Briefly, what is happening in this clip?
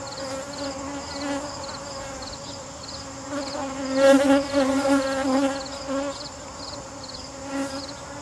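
Honeybees buzzing around an opened top bar hive, a steady hum that swells louder and fades away several times.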